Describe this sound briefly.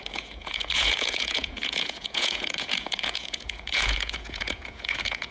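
Plastic wrapper of a baseball-card fat pack being torn open and crinkled by hand.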